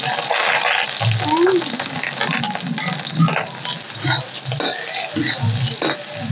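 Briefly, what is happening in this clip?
Soya chunks frying in hot oil in a kadhai. A metal ladle stirs them, with many scattered sharp clicks and scrapes against the pan.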